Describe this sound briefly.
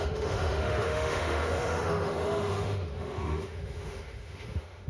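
Two-stroke snowmobile engine of a 1996 Arctic Cat ZRT 600, a three-cylinder, running as the sled rides by.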